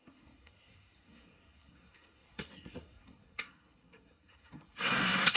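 Hand tools working the spring off an alternator belt tensioner: a few faint metallic clicks, then a loud, harsh burst of metal-on-metal noise about five seconds in.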